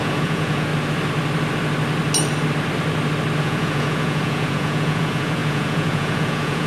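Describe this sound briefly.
A steady low mechanical hum runs throughout.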